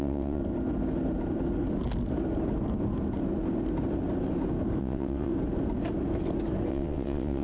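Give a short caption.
Mazda RX-8's rotary engine and tyre rumble heard from inside the cabin at motorway speed.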